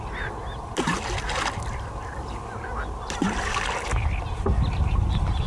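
Waterfowl calling at a lake: a few short, sharp calls, the loudest about three seconds in, over faint chirping of smaller birds. A low rumble comes in during the second half.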